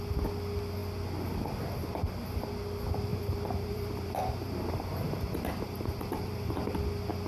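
Golden retriever gnawing on a deer antler: irregular clicks and scrapes of teeth on the hard antler, the loudest about four seconds in.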